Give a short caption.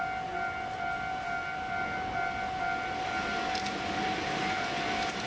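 Railway level-crossing warning signal ringing steadily as a Kotoden train approaches the street crossing, one unbroken pitched tone with overtones.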